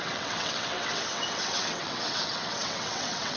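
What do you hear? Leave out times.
Steady, even running noise of a kiddie train ride going around its track loop.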